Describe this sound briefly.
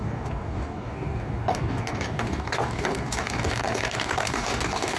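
Audience applause starting up after a marching band's show.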